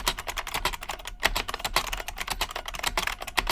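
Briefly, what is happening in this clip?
Fast, continuous typing on an IBM Model M keyboard's membrane buckling-spring switches.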